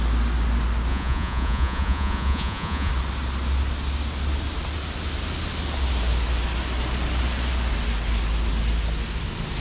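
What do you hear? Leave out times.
Road traffic on a city street: several vehicles pass one after another.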